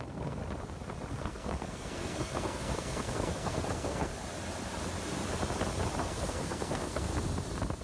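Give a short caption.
Boat running on open water: loud, steady wind rush on the microphone over engine hum and water noise.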